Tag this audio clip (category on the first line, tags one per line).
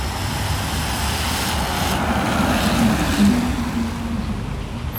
Sound effects > Vehicles
rain
tampere
vehicle